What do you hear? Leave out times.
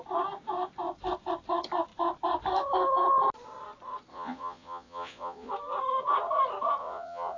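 Domestic hens clucking in quick pulsing runs while they feed, with short pauses between the runs.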